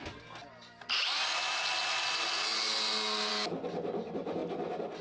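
Small power grinder spinning up with a loud high whine about half a second in. Partway through, it gives way to a rougher, lower rasping noise as the shower-hose outlet fitting is cut down about 10 mm.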